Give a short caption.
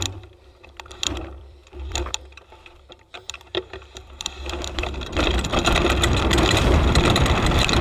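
Mountain bike ridden over bumpy dirt trails, heard from a handlebar-mounted camera: the bike rattles and knocks over the bumps.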